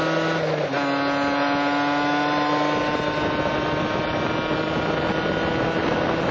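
Kawasaki KH500's air-cooled two-stroke triple under way, heard from on board with wind on the microphone. About half a second in, a brief dip and a step down in pitch: it changes up a gear. Then the revs climb slowly while the wind noise grows.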